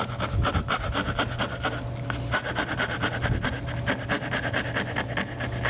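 Jeweler's saw cutting a cope through painted wooden chair rail molding: quick, even back-and-forth strokes of the fine blade rasping through the wood.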